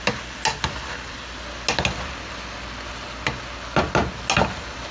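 Spatula knocking against the side of a stainless-steel pot while stirring vegetables: about ten sharp clacks at irregular intervals.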